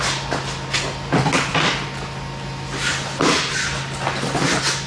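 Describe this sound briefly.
Plastic side panel of a Polaris Pro snowmobile being fitted back on: a series of sharp clicks and knocks as it is pressed and snapped into place.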